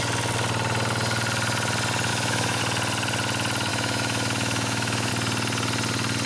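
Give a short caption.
Kubota single-cylinder diesel engine of a Quick rotary two-wheel hand tractor running steadily under load while it tills paddy mud.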